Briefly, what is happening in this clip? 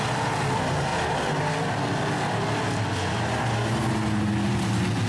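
Dirt-track modified race cars running at racing speed, their engines overlapping, with the pitch rising and falling as they work through the turns.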